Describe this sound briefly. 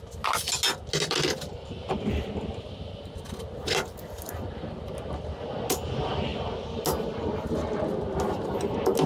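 Milwaukee M12 cordless impact driver driving pocket-hole screws into the joints of a maple face frame.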